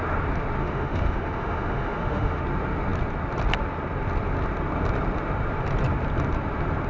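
Steady road and engine noise of a moving car, heard from inside the vehicle.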